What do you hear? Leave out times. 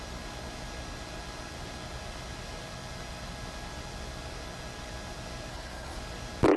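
Two-way radio channel.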